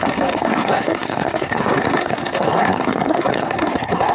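Several paintball markers firing rapid strings of shots at once, a dense, continuous run of sharp pops.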